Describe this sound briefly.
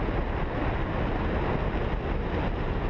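Steady wind noise rushing and buffeting over a handheld camera's microphone from the airflow of a tandem paraglider in flight.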